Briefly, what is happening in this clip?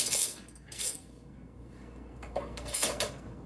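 Metal forks and spoons clinking and rattling against each other and a dishwasher's plastic cutlery basket as they are pulled out by hand. The clinks come in irregular clusters with short quiet pauses between.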